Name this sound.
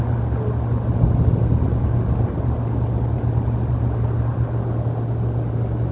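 rumble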